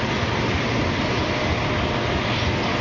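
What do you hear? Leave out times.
Freight train running past: Norfolk Southern diesel locomotives working a loaded coal train, a steady engine drone under rumbling wheels on rail.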